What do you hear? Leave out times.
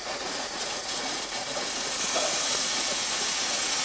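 Hot water pouring from a glass jar into a hot pot of browned veal, tomatoes and peppers: a steady hiss of pouring and sizzling that slowly grows a little louder as the pot fills, with a wooden spoon stirring.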